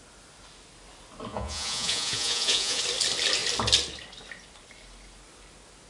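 Bathroom tap running into a sink for about two and a half seconds, starting about one and a half seconds in and shut off with a low thump.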